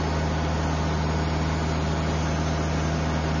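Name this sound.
bandsaw sawmill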